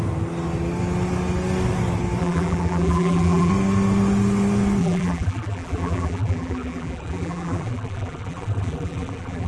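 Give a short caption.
Snowmobile engine running while riding over snow, its pitch rising and falling several times as the throttle opens and eases, with a steady hiss over the engine.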